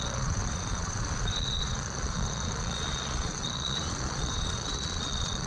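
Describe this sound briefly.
Outdoor ambience of insects chirping.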